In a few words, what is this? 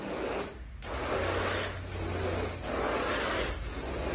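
carpet rake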